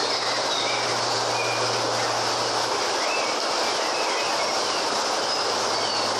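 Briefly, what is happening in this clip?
Steady riverside ambience: the constant hiss of flowing river water, with short high bird chirps scattered throughout.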